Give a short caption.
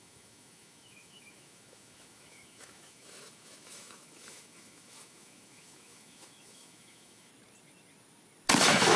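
Saiga 12 semi-automatic 12-gauge shotgun firing 2¾-inch 1-ounce rifled slugs: six loud shots, each with a long echo dying away.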